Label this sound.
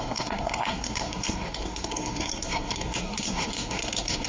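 plastic spacer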